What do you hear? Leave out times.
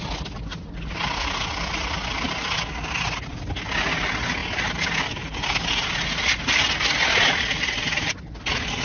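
A small pad rubbing back and forth over a wet, rust-pitted metal license plate, a scratchy scrubbing that comes and goes with the strokes.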